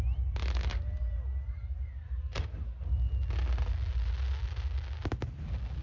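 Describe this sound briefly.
Fireworks display: four sharp bangs of bursting shells over a steady low rumble.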